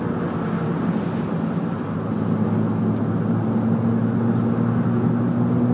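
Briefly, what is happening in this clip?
BMW M3 engine heard from inside the car on the move.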